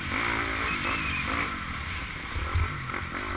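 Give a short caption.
KTM 250 enduro dirt bike's engine being ridden hard off-road, revving up and backing off over and over. Scattered low knocks and thumps come in among the engine.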